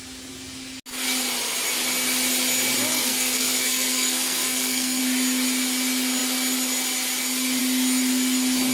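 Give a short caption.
A steady machine drone, like an electric motor running, with a strong low hum over a hiss.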